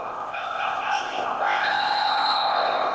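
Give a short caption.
Futsal ball being kicked and bouncing on a wooden sports-hall floor, with players' voices calling out and echoing in the large hall.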